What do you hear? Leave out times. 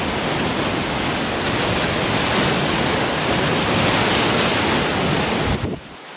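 Ocean waves surging into a rocky cove and breaking over dark volcanic boulders.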